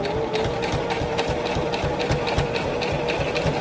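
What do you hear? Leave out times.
Electric sewing machine stitching linen: a steady motor whine with rapid even needle strokes.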